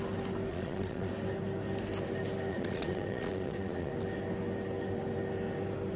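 Fingers pressing and squeezing the puffy, wood-fired crust of a Neapolitan pizza, a few faint crackles from the crisp crust, over a steady machine hum of several tones.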